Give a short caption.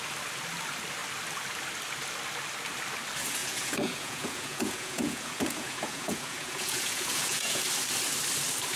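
Machete blade striking bamboo.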